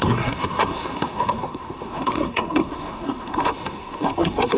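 Scattered plastic clicks and taps from hands and a plastic trim tool working at the overhead console map-light lens of a 2013 Ford F-150, with one sharper click about two and a half seconds in.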